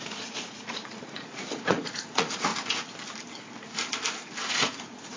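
Close-up eating sounds: soft, wet chewing clicks and smacks of a mouthful of pizza at irregular intervals, then crackling as a slice of cheese-stuffed-crust pepperoni pizza is torn from the pie near the end.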